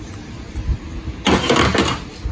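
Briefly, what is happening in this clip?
4L80E transmission filter being worked loose and pulled off the valve body.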